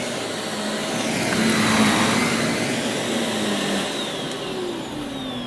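Shark upright vacuum cleaner running on carpet as it is pushed over scattered Doritos and sucks them up. It gets loudest about two seconds in, then eases off slowly toward the end.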